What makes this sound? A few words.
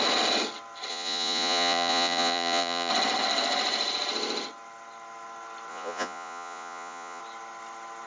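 wood lathe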